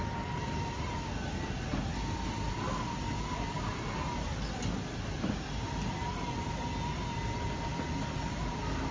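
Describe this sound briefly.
FK Universal 8 automatic fabric cutting machine running as it cuts.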